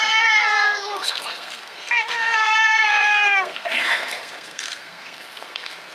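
A cat meowing twice: two long calls, each falling in pitch, about two seconds apart.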